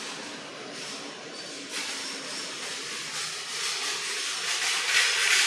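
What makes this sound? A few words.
forest ambience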